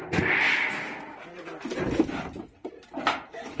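A thin snake-catching rod knocking and scraping among wooden planks and corrugated sheet metal, with scattered sharp knocks and a brief hiss about half a second in.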